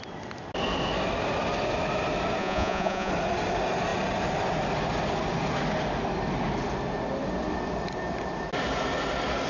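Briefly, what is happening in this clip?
Washington Metro subway train running into an underground station: a loud, steady rumble of wheels and running gear with high whining tones over it. The sound changes abruptly a few times.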